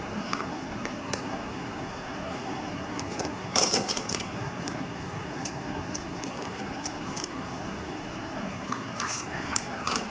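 Plastic markers, crayons and pens clicking and rattling against each other as they are dropped into a newspaper pen holder: a cluster of clicks about three and a half seconds in and another near the end, over a faint steady hiss.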